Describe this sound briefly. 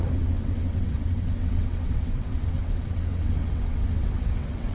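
BMW X5 engine idling and running at low revs under light load as the SUV is driven slowly onto drive-on ramps; a low, steady hum that steps up and down a few times.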